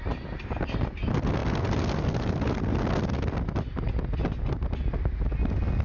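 Wind rushing and buffeting against the phone's microphone from the open window of a moving car, over a low rumble of engine and road noise.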